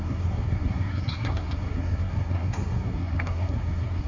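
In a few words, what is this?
forklift engine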